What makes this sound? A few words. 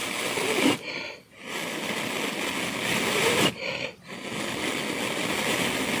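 breath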